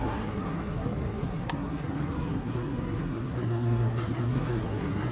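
Steady low rumble of a passing vehicle, louder about three and a half seconds in, with a few faint sharp clicks.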